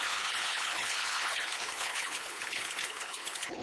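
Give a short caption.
Train running along the track: a hiss of wheel and wind noise full of rapid clicks and rattles.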